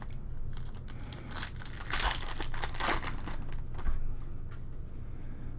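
A foil trading-card pack being torn open and its wrapper crinkled by hand. The loudest tearing comes between about one and a half and three seconds in.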